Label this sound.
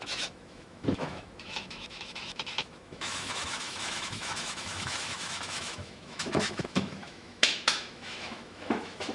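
motor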